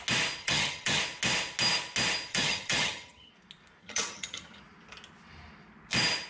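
Hammer blows on a punch, driving a bearing spacer into the end of a Jeep CJ7's AMC 20 rear axle housing. A run of about nine evenly spaced strikes, roughly three a second, each with a short metallic ring. Then a pause with a few light taps, and the blows start again near the end.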